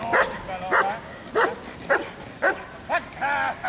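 Young German Shepherd barking at a decoy during bitework, about six sharp barks roughly half a second apart.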